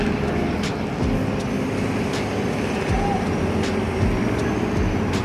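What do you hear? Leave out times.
Construction-site machinery running with a steady engine-like hum.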